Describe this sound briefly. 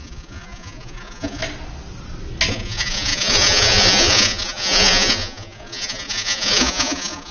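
Table-mounted sewing machine stitching a seam in spurts.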